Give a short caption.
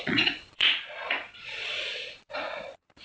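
Instant noodles being slurped and chewed close to the microphone.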